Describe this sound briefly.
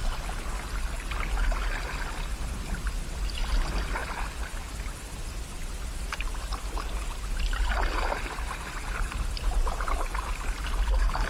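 Kayak paddle strokes.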